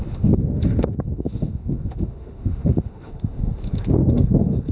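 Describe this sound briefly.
Gusty wind buffeting the microphone over water noise around a small open boat.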